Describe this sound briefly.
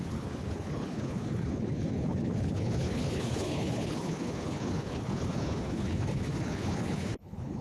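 Rough surf breaking against a rock breakwater and shore, a continuous wash of heavy waves with wind buffeting the microphone.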